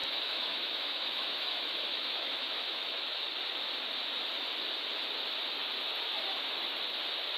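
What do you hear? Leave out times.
Heavy tropical downpour: a steady, unbroken hiss of rain pouring onto trees, corrugated metal roofing and a flooded yard.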